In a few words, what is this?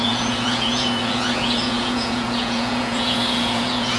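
bird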